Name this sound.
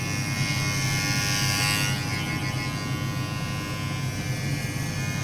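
hair clipper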